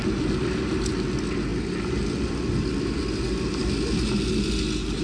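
Motor vehicle on the move: a steady low engine and road drone.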